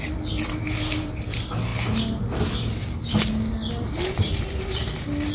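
Rustling of carrot foliage and soil as a hand grips and pulls at the carrot tops to draw carrots out of the ground, in a run of short scratchy rustles.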